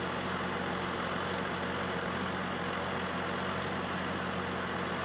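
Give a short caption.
Massey Ferguson 4355 tractor's diesel engine running while driving across a field, heard from the bonnet.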